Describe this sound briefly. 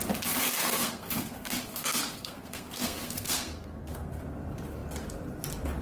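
Packing tape and cardboard being torn and scratched by an Airedale terrier puppy's teeth and paws.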